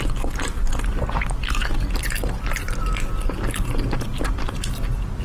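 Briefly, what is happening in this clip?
Close-miked biting and chewing of sea snail meat, with many short wet mouth clicks and smacks.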